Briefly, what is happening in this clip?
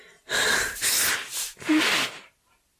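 A woman breathing in several heavy, breathy bursts.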